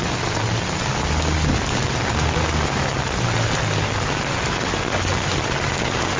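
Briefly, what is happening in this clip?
Heavy rain pouring steadily, a dense even hiss.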